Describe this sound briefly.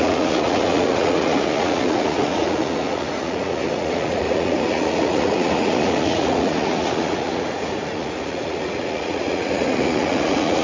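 Freight train of tank wagons, hauled by electric locomotive 181 077, rolling past with a steady rumble of wheels on rails.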